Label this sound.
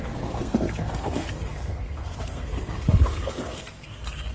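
dog swimming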